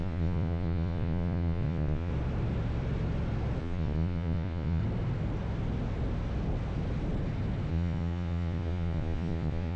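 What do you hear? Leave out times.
Triumph Bonneville T120's 1200 cc parallel-twin engine running at a steady cruise under way, its low drone holding nearly even throughout.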